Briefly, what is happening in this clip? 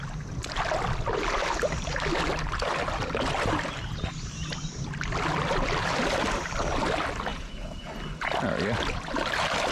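Irregular splashing and sloshing of water in uneven surges.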